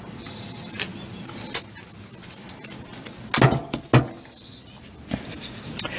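A handful of short clicks and knocks from gardening scissors and a metal pot being handled and set down on a wooden potting table, the loudest about three and a half seconds in with another just after.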